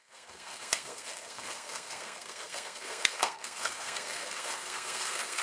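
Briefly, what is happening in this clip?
Latex 260 modelling balloons being twisted and handled, rubbing together with squeaks and rustling.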